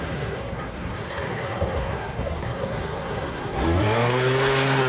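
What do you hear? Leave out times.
Two-stroke engine of a 1990s US-made hedge cutter revving up and dropping back to idle again and again as its blades are worked into a bush.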